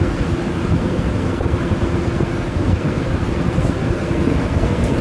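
1980s Lakewood P-223 box fan running on high speed: a steady rush of air over a low, steady hum.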